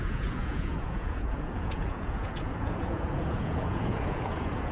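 Steady street traffic noise, a continuous low rumble of passing vehicles.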